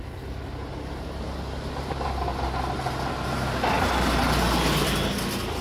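A motor vehicle's engine running as it passes close by, a low steady hum that grows louder to a peak about four to five seconds in and then fades.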